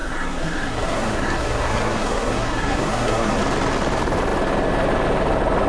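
Helicopter running in flight, heard from inside the cabin: a steady, loud din of rotor and engine with a few constant whining tones over it.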